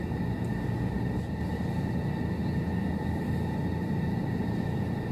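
Steady low rumble of a car idling, heard from inside the cabin, with a faint steady high hum above it.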